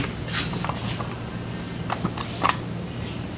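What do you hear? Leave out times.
Clear plastic cassette case handled and turned over in the hand: scattered light clicks and taps of the plastic.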